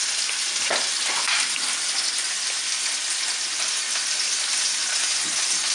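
Ground-beef meatballs sizzling steadily in hot olive oil in a frying pan as they brown. Two sharp clicks of the utensil against the pan come about half a second in as the meatballs are rolled over, the second one the loudest.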